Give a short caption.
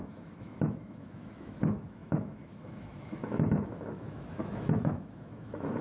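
Aerial fireworks bursting over a bay.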